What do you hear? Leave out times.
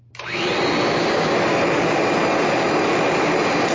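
Kirby upright vacuum cleaner starting up and running over carpet, a loud, steady motor and fan noise.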